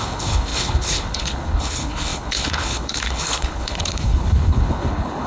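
Aerosol can of silver wheel paint spraying onto a motorcycle clutch cover in a series of short hisses, about seven or eight in the first three seconds or so, then stopping.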